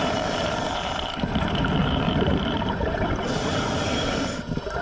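Scuba diver breathing through a regulator, heard underwater: a hissing inhale, then a low rumble of exhaled bubbles about a second in, another inhale near the middle, and bubbles again near the end.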